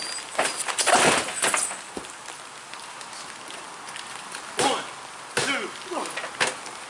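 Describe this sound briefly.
A dog barking several times in quick succession, with loud thuds of bodies landing on a wet tarp-covered wrestling mat, over a steady hiss of rain.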